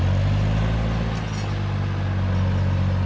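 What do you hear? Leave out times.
Massey Ferguson 9500 tractor's diesel engine running steadily under load as it pulls a tiller through the soil.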